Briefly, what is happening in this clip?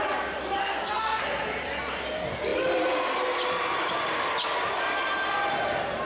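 Crowd voices and shouting echoing through a gymnasium during a basketball game, with a basketball bouncing on the court floor.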